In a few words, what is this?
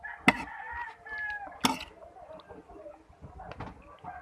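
rooster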